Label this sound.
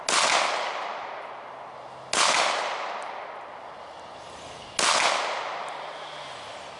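pistol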